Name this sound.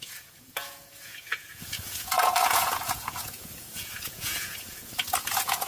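wok stirring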